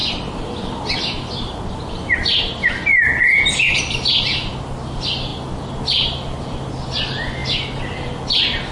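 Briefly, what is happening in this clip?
Small birds chirping.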